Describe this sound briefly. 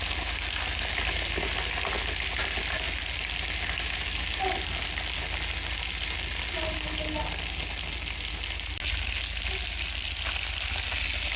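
Potato patties deep-frying in hot oil in a steel pan, a steady bubbling sizzle, with a few brief clinks of the steel tongs used to turn them.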